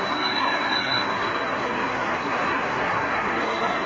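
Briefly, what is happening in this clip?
Steady city street ambience: an even background noise of distant traffic and surroundings with no distinct events, and a faint high whine that comes and goes.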